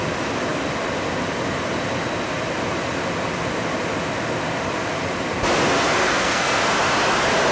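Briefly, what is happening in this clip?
Jet truck's jet engine running with a steady roar while stationary.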